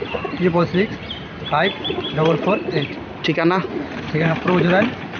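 Domestic pigeons cooing, mixed with people's voices.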